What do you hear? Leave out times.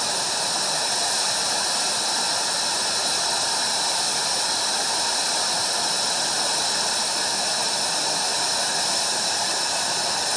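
Lockheed Martin F-22 Raptor in flight, its twin Pratt & Whitney F119 turbofan engines giving a steady, dense jet-engine rush with no clear rise or fall.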